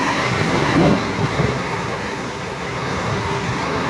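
Double-decker coaches moving slowly across a wet bus-terminal apron: a steady hum of diesel engines and a hiss of tyres, with a short low rumble about a second in.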